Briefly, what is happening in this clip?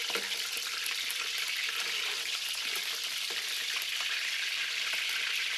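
Skinned field rats sizzling steadily as they fry in hot oil with garlic in a wok, with a few sharp clicks of metal tongs against the pan.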